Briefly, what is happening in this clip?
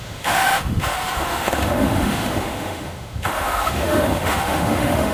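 Front-bumper electric winch on a Jeep pulling the vehicle up a rock ledge in bursts.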